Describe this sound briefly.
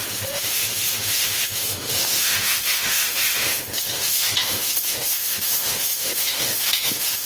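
Hand scrub brush scrubbing a soapy sink basin in quick repeated strokes, with tap water running into the sink.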